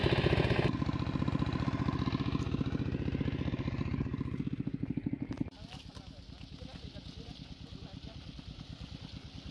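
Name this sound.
diesel engine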